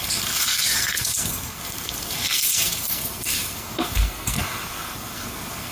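Water dripping and splashing into a stainless steel sink as soaked kanpyo (dried gourd strips) are squeezed out by hand, in short bursts. Two dull knocks a little after three and a half seconds in.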